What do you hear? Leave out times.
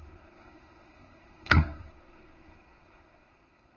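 Adhesive tape being pulled from a desk tape dispenser and torn off, heard as a few short clicks and knocks.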